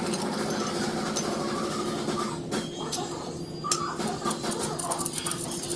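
Steady workshop hum with scattered light clicks and a few short squeaks as a coilover assembly is handled at the car's rear wheel well.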